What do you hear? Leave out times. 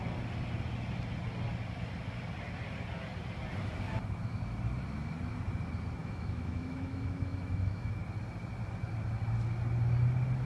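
Vehicle engines running with a steady low hum.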